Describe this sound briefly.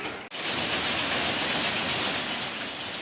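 Lift chain of a Hopkins shoot-the-chute ride running, a steady mechanical clatter with a hum as it hauls a boat up the lift hill, mixed with park crowd voices.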